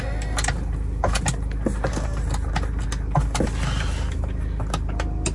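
Power driver's seat in a BMW 5 Series cabin being adjusted: short whirs of the electric seat motors and several clicks from the seat switches, over a steady low hum.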